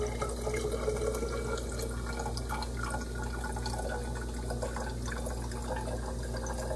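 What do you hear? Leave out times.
Fine fizzing crackle of an Alka-Seltzer tablet reacting in vinegar in a glass beaker, the sodium bicarbonate giving off carbon dioxide.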